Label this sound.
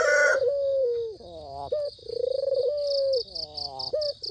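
rooster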